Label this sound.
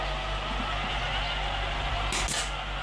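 BB gun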